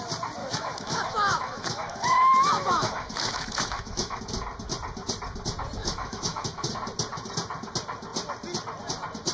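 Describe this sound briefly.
Seated group of performers clapping and slapping in a fast, dense rhythm.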